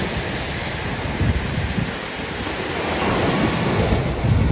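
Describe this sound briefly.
Sea waves breaking and washing up a pebble beach, with wind buffeting the microphone in low gusts.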